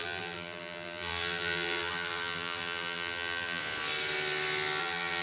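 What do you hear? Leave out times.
Spindle moulder (wood shaper) running steadily, its cutter machining the edge of a wooden cabinet-door panel that is fed by hand along the fence. The level dips briefly a few times.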